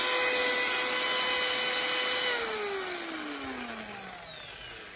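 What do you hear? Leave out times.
Electric motor of a secondhand corded 220 V power tool running unloaded at full speed with a steady high whine.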